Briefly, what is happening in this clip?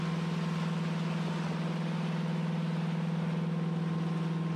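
Boat's Detroit Diesel engine running steadily under way, a constant even hum, with the hiss of the wake churning behind the stern.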